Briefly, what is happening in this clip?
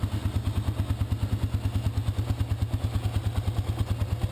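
2003 Honda CRF150F's air-cooled single-cylinder four-stroke engine idling steadily through its stock exhaust, a rapid, even pulse that runs smoothly.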